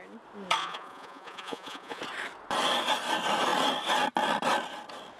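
Hand-cranked ice auger grinding and scraping down through pond ice, starting suddenly about halfway through and running on steadily. Before it, soft voices and a single knock.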